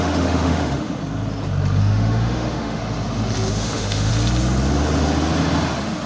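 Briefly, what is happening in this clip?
JCB backhoe loader's diesel engine working under load as the front bucket pushes dirt, its pitch rising and falling over and over as the throttle goes up and down.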